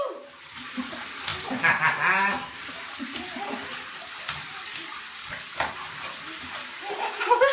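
A baby squealing and laughing in the bath, with bath water splashing and lapping around her. High squeals come at the start, again about one and a half seconds in, and near the end.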